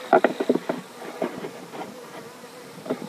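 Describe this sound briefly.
Honeybees buzzing around the hive, a faint steady hum.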